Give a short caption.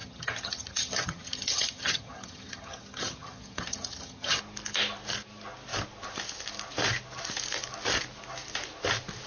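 Hands squeezing, pressing and kneading thick white clay slime, giving irregular crackling and popping, over a steady low hum.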